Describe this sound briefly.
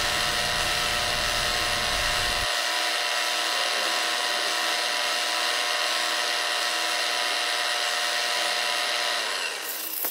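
Milling machine spindle running with an end mill nibbling the teeth of a metal workpiece: a steady machine hum with a whine.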